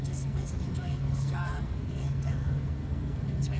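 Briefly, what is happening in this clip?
A woman talking at length over a steady low hum.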